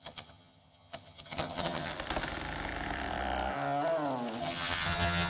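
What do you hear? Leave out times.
Large tree falling after a felling cut. Scattered sharp cracks of splitting wood grow more frequent.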